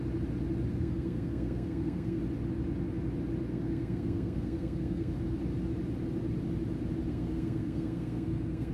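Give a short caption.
Inside a moving car on a slushy road: a steady low road and engine rumble, with the hiss of the tyres through slush.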